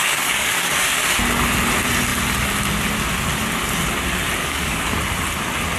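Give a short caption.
Kimchi and diced meat sizzling in a hot frying pan as they are stirred with a spatula.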